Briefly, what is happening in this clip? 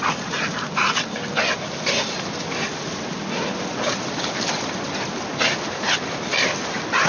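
Dog panting in quick, short, irregular breaths as it leaps at and tugs a hanging vine.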